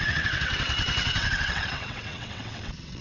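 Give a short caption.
Turbocharged two-cylinder Yanmar diesel engine of a homemade motorcycle running under way, with a low rapid pulsing and a high whine that rises in pitch several times as it accelerates. The sound changes abruptly in several places.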